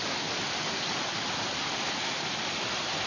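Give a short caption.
A waterfall pouring off a rock overhang and splashing into a rocky stream: a steady rush of falling and churning white water.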